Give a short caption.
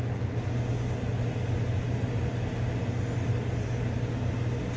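Steady droning hum of a fan or motor with a strong low tone, unchanging throughout, with a few faint light clicks of the spatula against the frying pan.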